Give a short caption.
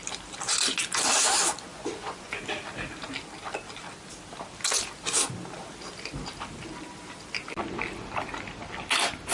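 Noodles being slurped into the mouth in several short, loud slurps.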